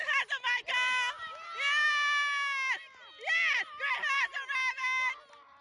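A spectator's high-pitched, wordless shouting and cheering in a quick run of excited cries, with one long held cry about one and a half seconds in, dying away near the end.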